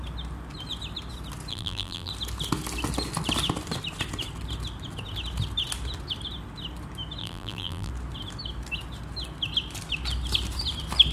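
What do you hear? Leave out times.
Four-day-old chicks peeping.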